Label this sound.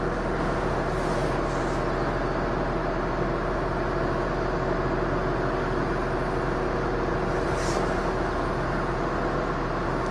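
vehicle engine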